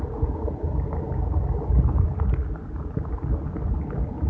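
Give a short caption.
Heavy rain pouring down, heard through a rain-wet phone microphone: a steady, muffled low rumble with faint scattered taps, the higher sound of the rain mostly missing.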